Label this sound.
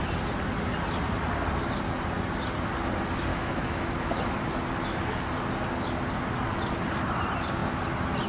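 outdoor ambience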